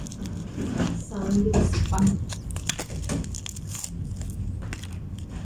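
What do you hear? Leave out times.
Hands crinkling and tearing open a small paper surprise-toy wrapper, a run of light irregular crackles with short rips.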